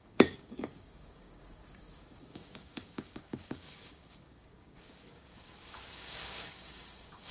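A sharp knock as a white plastic food bowl is set down on a wooden floor, then a lighter knock, followed by about seven quick light clicks of the bowl being handled. A soft rustle swells and fades a few seconds later.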